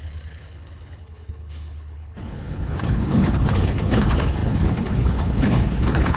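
Jeep engine humming low and steady, then, about two seconds in, a louder, rougher stretch of the jeep driving on a rough dirt track, with many rattling knocks.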